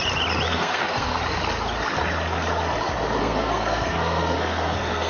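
Redcat Everest-10 1/10-scale RC crawler driving through deep icy water: its electric motor running while the tyres churn and splash the water, a steady rushing noise.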